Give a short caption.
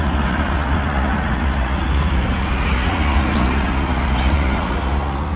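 Street traffic: a motor vehicle passing close by.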